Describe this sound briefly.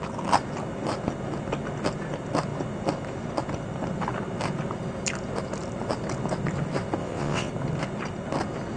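Close-miked eating of chicken biryani by hand: chewing and crunching with many irregular sharp wet clicks, and fingers squishing and mixing rice and chicken on a plate.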